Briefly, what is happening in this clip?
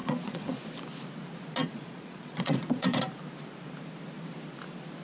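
Handling noises while a small largemouth bass is unhooked on a boat deck: soft bumps.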